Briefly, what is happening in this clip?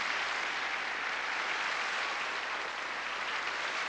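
Large audience applauding steadily, with no break.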